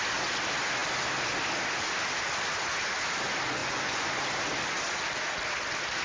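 A large crowd applauding: dense, steady clapping.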